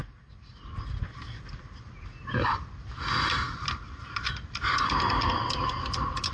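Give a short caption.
Climbing rope being handled and pulled through metal anchor rings and carabiners while a top anchor is rigged for lowering: short bursts of rope rubbing.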